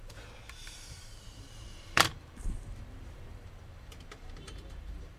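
Light clicks and knocks of small objects being handled, with one sharp, loud knock about two seconds in and a duller thump just after, over a low steady hum.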